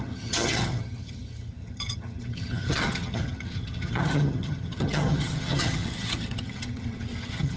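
A cardboard-framed 16x25 pleated furnace air filter being slid out of its sheet-metal slot, scraping and knocking against the metal in a handful of sharp clicks and rubs, over a steady low hum.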